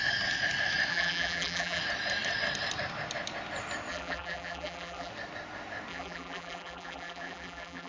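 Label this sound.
model train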